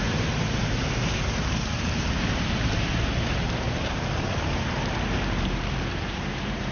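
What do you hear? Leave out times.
Road traffic on a wet street: vehicles passing with tyres hissing on wet asphalt.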